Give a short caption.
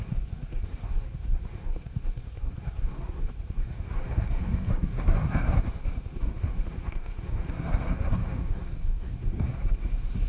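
Wind buffeting the camera microphone: a low, gusting rumble that rises and falls unevenly.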